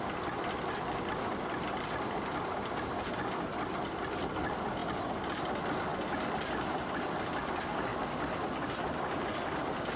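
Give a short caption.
Narrow-gauge train rolling along the track: a steady rumble and hiss with faint clicks of the wheels over the rail joints.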